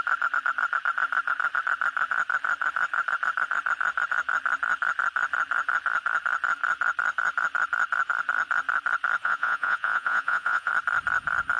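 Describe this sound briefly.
Asian common toad (kodok bangkong) calling with its throat sac puffed out: a long, fast pulsing trill.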